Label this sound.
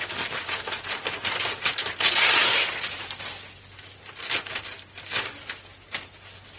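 palm fronds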